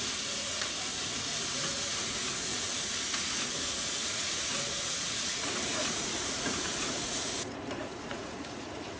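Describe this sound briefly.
Pressed tofu strips, preserved mustard stem and carrot sizzling in hot oil in a nonstick wok while being stirred and tossed with a wooden spatula.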